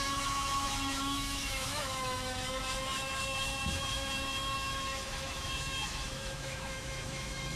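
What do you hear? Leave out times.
FT009 RC speedboat's brushless electric motor running at speed.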